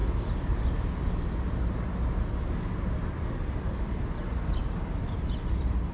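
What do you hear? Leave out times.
Steady low rumble of city traffic.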